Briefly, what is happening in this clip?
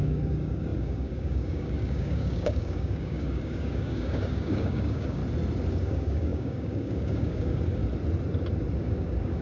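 Car engine and tyre noise heard from inside the cabin while driving slowly in traffic: a steady low rumble, with a couple of faint clicks.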